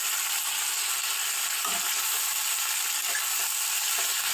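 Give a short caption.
Sliced flat beans, potato and onion frying in mustard oil in an iron kadai: a steady sizzle, with a few light clicks.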